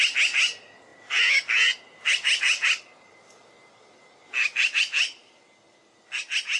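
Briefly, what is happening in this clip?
Eurasian magpie chattering: about a dozen bouts of its harsh, rapid rattle call, each a quick run of several notes.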